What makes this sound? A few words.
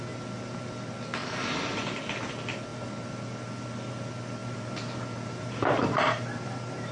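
handling noise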